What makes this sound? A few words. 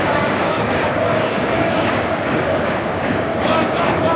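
crowd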